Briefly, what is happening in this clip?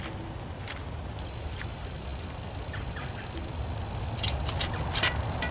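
Grey squirrel feeding at seed trays on a metal patio table: scattered faint ticks.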